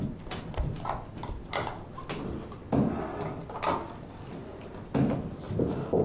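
Irregular light knocks and clicks from a jointed wood-and-metal puppet being handled and set down on a wooden stage floor, with the sharpest clicks about one and a half and three and a half seconds in.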